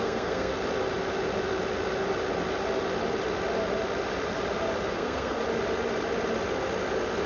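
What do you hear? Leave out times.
Fiat tractor's diesel engine running steadily under load, driving a wheat thresher as wheat is fed into its drum.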